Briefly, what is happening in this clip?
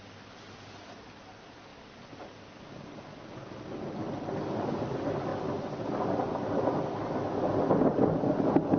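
A long roll of thunder over steady rain.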